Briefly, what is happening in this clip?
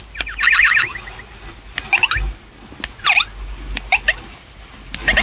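Samsung Anycall SPH-S3900 slider phone playing its 'Raindrops' button sound.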